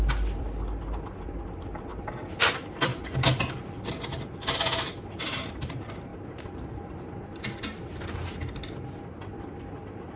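Scattered light clicks and knocks, with a short scrape about four and a half seconds in, from a permanent magnet motor being fitted into the mounting bracket of a dynamometer test bench.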